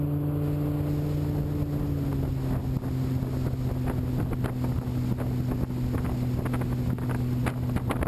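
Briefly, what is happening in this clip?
Wakeboard tow boat's engine running steadily at towing speed.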